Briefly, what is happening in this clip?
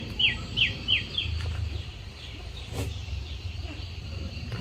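Bird calls.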